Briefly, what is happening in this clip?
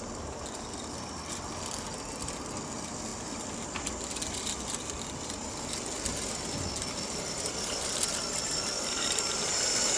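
Small model locomotive's gearhead motor and helical gear drive running.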